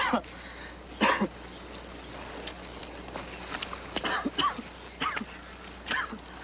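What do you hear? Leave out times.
A person coughing on cigarette smoke.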